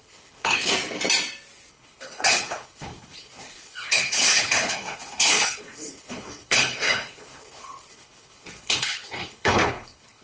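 Plates and cutlery clattering as dishes are handled and set down: a string of irregular clinks and knocks with short pauses between.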